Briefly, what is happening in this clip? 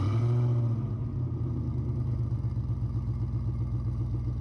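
Exhaust of a 2001 Jeep Grand Cherokee WJ's 4.7-litre V8, running through a high-flow cat, a 3-inch pipe with the resonator deleted and a turbo muffler.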